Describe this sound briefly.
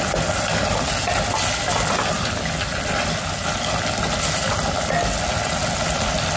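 Chicken soup simmering in a pot, with a steady bubbling and sizzling. Occasional short clicks and knocks come from the lid and utensils against the pot.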